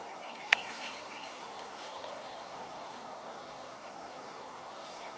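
Open-field ambience: a steady faint hiss with small birds chirping in short runs, once about half a second in and again near the end. A single sharp click sounds about half a second in, and light rustling footsteps come at the very end.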